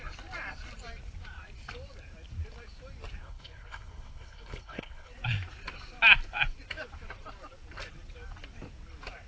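Indistinct talk from people close by, loudest in a short outburst about six and a half seconds in, over a steady low rumble and a few small knocks.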